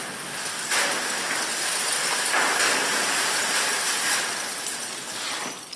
OUT OF ERA/Lille abandonned factory - OUT OF ERA/Granules & pipes
Playing with strange material in abandonned factory.